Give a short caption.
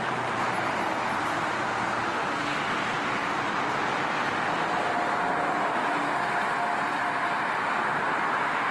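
Steady noise of heavy freeway traffic, with the engine notes of passing vehicles now and then gliding down in pitch.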